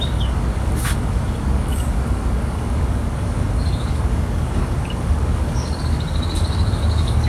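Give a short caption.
Songbirds chirping in quick runs and trills, with pauses between the runs, over a steady low background rumble.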